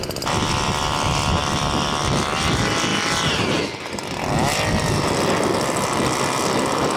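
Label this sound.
ice auger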